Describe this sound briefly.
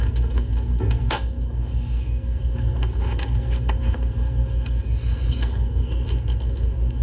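Small clicks and rattles of a plastic lamp connector and its wires being handled and pushed into place inside a projector's metal chassis.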